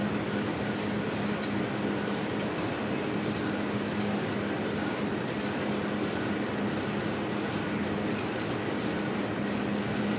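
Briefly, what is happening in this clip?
Sack printing press running.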